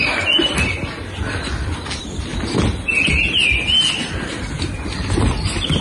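A small garden bird singing two short warbled phrases, one at the start and one about three seconds in, over faint outdoor background noise with a few soft low thuds.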